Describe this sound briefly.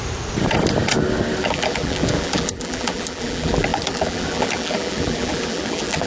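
Scattered metallic clinks and knocks as a BMW 530i front strut is worked into the wheel-hub knuckle.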